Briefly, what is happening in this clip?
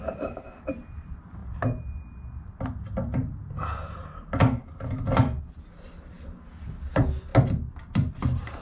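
Metal parts of a Bridgeport milling machine head being handled during reassembly: irregular clinks, scrapes and knocks.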